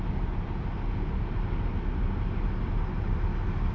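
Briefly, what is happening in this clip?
Heavy diesel engine of a Grove mobile crane running steadily under load while it holds the chiller.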